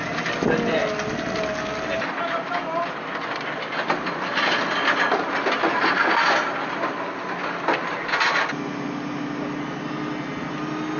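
Forklift engine running while it handles a loaded military trailer, with scattered metal clanks and knocks from the load: one sharp knock about half a second in and a cluster of them in the middle. A steady engine hum takes over in the last few seconds.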